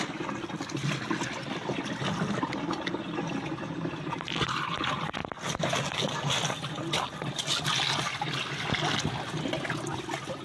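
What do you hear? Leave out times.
Water poured into the open plastic tank of a knapsack sprayer, splashing and trickling in several separate pours, with a few sharp plastic knocks.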